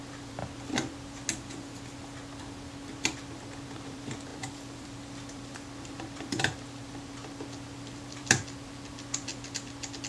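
Small, irregular metal clicks and taps as the front lens-and-shutter standard of a Rolleiflex Automat TLR is worked down by hand onto the camera body, seating onto the coupling for the shutter's speed and aperture rings. The sharpest clicks come about 6.5 and 8.5 seconds in, with a quick run of lighter ticks after that.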